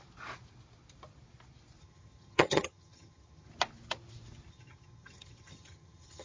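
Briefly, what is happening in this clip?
Hands working around a car alternator in an engine bay: scattered light clicks and knocks of parts being handled.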